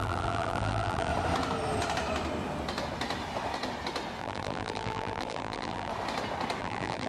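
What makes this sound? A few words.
passing train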